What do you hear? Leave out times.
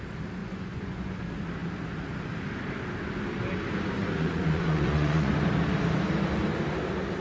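A road vehicle driving past.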